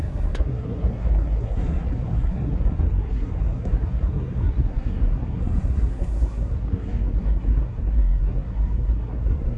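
Steady low rumble of city traffic in the distance, with no single vehicle standing out.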